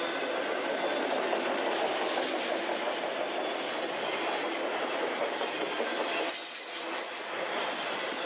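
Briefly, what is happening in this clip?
Autorack freight cars rolling past at close range: steady wheel-on-rail rumble and clickety-clack, with thin steady squealing tones from the wheels.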